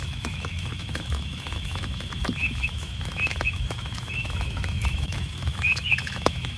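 Night forest ambience: a steady high-pitched insect drone, with short chirping calls about four times, over scattered light taps and a low rumble.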